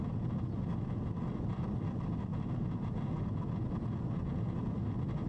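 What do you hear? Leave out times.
Steady low cabin roar of a Boeing 777-300ER in level cruise at about 29,000 ft: air rushing past the fuselage with the hum of its GE90-115B engines, with a faint steady tone above it.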